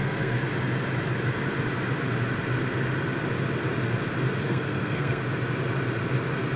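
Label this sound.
kitchen noise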